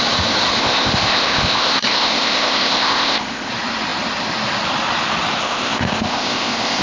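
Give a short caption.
00 gauge model trains running on track.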